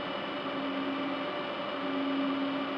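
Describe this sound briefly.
Cisco Catalyst 5509 switch chassis running during boot.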